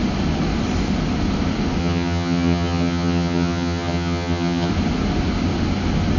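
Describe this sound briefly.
Steady rumble and wheel-on-rail noise heard inside a moving GO Transit bilevel passenger coach.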